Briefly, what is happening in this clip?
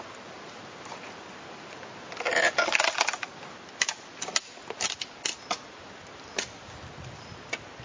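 A wooden block being split into a roof shingle with a froe.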